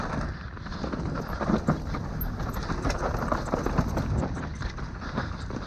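Trek Session 9.9 downhill mountain bike ridden fast over a rough dirt trail: a steady rumble of tyres on dirt with constant rattles and knocks from the bike, and one sharper knock about two seconds in.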